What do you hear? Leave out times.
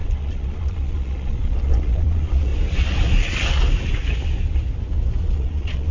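Jeep Cherokee Trailhawk driving slowly along a dirt track, heard from inside the cab: a steady low rumble of engine and tyres.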